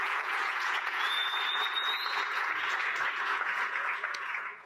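Church congregation applauding, a dense even clapping that dies away near the end.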